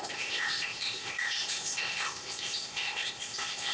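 Water running in a kitchen, with scattered light clinks and knocks through it.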